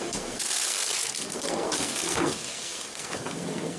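Refrigerator drawers being slid open and their contents handled, with a rustle of plastic bags and a sliding rumble, loudest about two seconds in.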